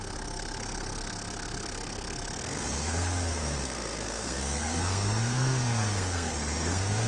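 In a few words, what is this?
diesel engine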